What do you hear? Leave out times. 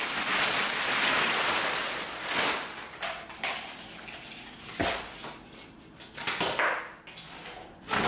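Plastic wrap and cardboard packaging rustling, crinkling and tearing as a large floor mirror is unwrapped.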